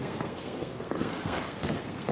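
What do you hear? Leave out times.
Many firecrackers and fireworks going off at once.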